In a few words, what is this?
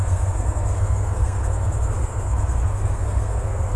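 insects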